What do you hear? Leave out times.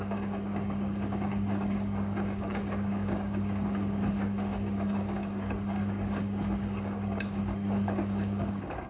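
Midea front-loading washing machine running its drum fast with wet laundry, the motor giving a steady low hum over the noise of the load.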